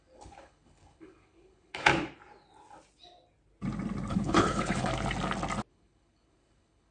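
Water poured in a steady stream onto dry vermicelli for about two seconds, stopping abruptly. Before it come light scrapes and clicks on a plastic cutting board and one sharp knock about one and a half seconds in.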